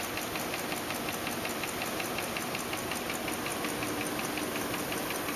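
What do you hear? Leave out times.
Roll-fed envelope folding and gluing machine running at production speed: a steady, fast, even mechanical clatter.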